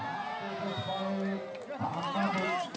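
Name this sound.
crowd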